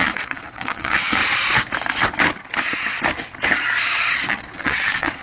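Hard plastic parts of a 1986 Coleco Starmax Bomber toy spaceship being handled: an irregular run of clicks and knocks with short scraping rattles.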